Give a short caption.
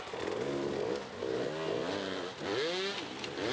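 Off-road dirt bike engine revved hard in repeated bursts, its pitch swinging up and down again and again as the rider fights up a steep rocky climb.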